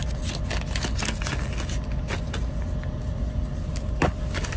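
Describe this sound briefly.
Light rustling and clicking of a small hobby servo and its wires being handled on a hardboard bench.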